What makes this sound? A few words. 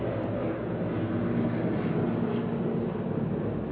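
drone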